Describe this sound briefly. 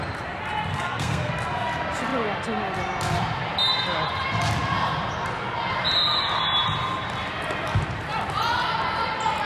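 Indoor volleyball rally in a large, echoing hall: the ball is struck several times.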